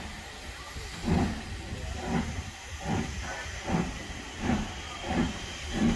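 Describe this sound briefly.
Steam locomotive 30541, a Southern Railway Q class 0-6-0, starting a train.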